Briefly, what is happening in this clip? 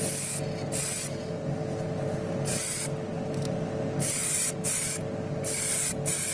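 Compressed-air paint sprayer hissing in many short bursts as paint is sprayed onto small die-cast metal parts.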